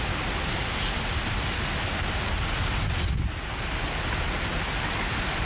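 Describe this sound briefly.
Steady outdoor background hiss with irregular low rumbling.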